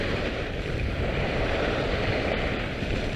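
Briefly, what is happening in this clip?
Wind rushing over the microphone of a camera moving fast downhill, over a steady scraping hiss of skis carving on groomed snow.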